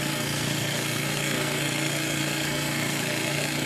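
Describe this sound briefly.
Industrial post-bed glove sewing machine running steadily as it stitches, with a constant motor hum.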